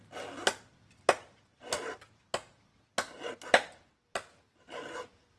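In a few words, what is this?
file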